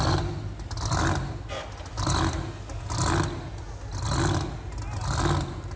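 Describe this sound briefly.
Hot-rod engine on a dirt track: a steady drone that climbs slowly in pitch.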